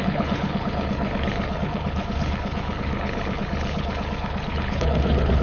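Small boat's motor running steadily at low trolling speed: a low, even hum with a fast regular pulse. A single short click comes about five seconds in.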